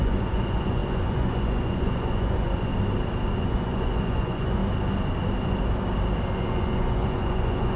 Soundscapes > Urban
Nighttime ambience with frequent passing cars in a warm Tbilisi summer setting. Clean mono urban movement with a steady traffic presence. If you’d like to support my work, you can get all my ambience recordings in one pack on a pay-what-you-want basis (starting from just $1). Your support helps me continue creating both free and commercial sound libraries! 🔹 What’s included?